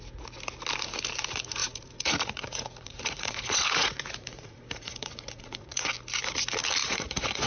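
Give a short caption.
Foil wrapper of a football trading card pack crinkling and tearing as it is ripped open by hand, in irregular bursts.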